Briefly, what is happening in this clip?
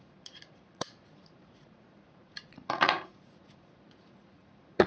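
Irwin Vise-Grip locking pliers clamped on a metal bar being handled, with a few sharp metal clicks and clinks.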